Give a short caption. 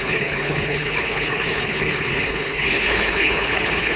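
Excavator's diesel engine running steadily under load as the bucket works the soil.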